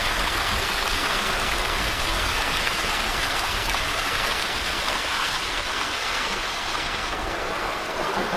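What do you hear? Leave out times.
Creek water rushing over rocks.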